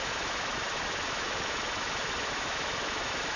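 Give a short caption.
Loud, steady noise that does not change in pitch, rhythm or level: the masking sound layer of a subliminal track, under which the affirmations are hidden.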